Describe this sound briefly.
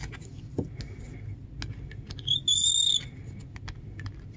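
Hand chamfer and deburring tool cutting the mouths of 6.5 Creedmoor brass cases.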